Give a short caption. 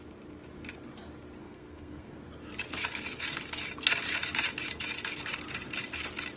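Rapid light jingling and clicking from a cat's wand toy as the cat chases it across a tiled floor.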